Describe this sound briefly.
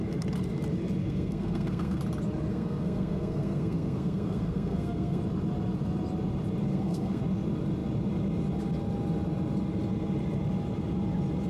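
Steady cabin noise of a Boeing 737-800 taxiing after landing, its CFM56 engines at idle.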